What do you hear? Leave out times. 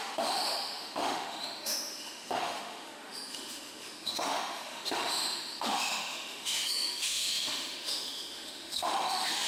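Padel rally.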